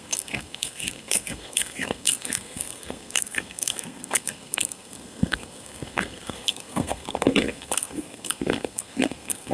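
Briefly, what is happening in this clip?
A KitKat-shaped bar of black slate pencil being bitten and chewed close to a clip-on microphone: a steady run of crisp crunches and cracks.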